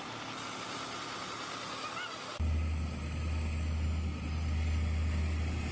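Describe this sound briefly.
Heavy truck on the road: a steady wash of road and engine noise.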